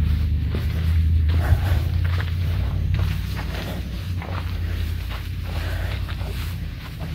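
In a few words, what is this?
footsteps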